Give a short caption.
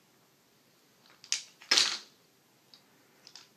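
Wooden ring-stacking toy clacking and knocking as a baby handles it: a few sharp clicks and knocks.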